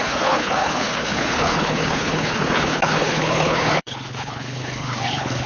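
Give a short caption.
Heavy diesel truck engine running at low speed.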